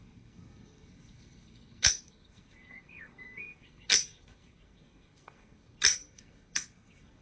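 Combination pliers' side cutter snapping through paracord: three sharp snaps about two seconds apart, then two fainter clicks near the end. Birds chirp faintly in the background.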